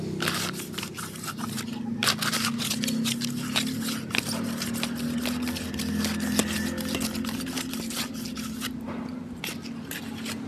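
Thin cardboard rubbed and scraped by hand over an aluminium motorcycle cylinder block, drying its freshly polished bore in irregular scratchy strokes.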